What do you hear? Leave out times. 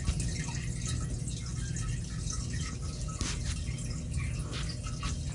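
Home aquarium aeration: water bubbling and trickling faintly and continuously over a steady low hum.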